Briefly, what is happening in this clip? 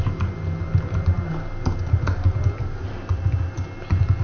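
Typing on a computer keyboard: a quick, irregular run of keystrokes, sharp clicks over dull thuds.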